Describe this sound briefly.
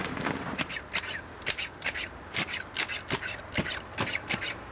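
Chopped garden clippings tipped from a wheelbarrow onto a compost heap and spread with a garden fork: irregular rustling and crunching of twiggy material.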